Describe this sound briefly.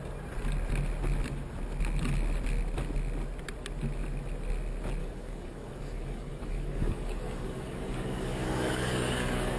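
Wind rumble and road noise on a bicycle-mounted camera riding through city traffic, with a few rattling clicks.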